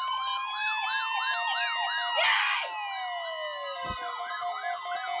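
Several NOAA weather radios sounding their warning alarms together for a weekly test: a steady high tone near 1 kHz, a fast warbling siren about two to three cycles a second, and slow gliding tones. A pulsing lower beep joins about four and a half seconds in, with a short burst of noise about two and a half seconds in.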